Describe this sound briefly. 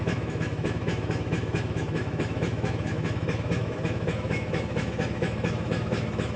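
Vespa Super scooter's two-stroke single-cylinder engine idling steadily on its stand. It is the original engine, left unrebuilt because it still runs well.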